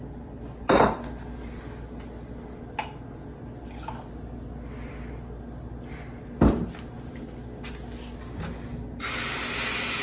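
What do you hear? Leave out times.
Sharp clacks of cups and dishes being set down and handled.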